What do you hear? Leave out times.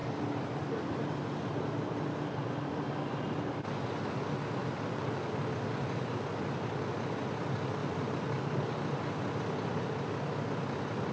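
Heavy truck's diesel engine running steadily amid street noise.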